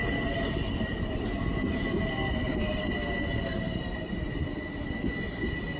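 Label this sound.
train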